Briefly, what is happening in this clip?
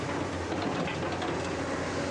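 Tracked excavator's diesel engine and hydraulics running steadily with a constant drone.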